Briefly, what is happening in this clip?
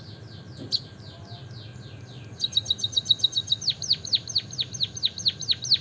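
White-headed munia singing: scattered single high chirps.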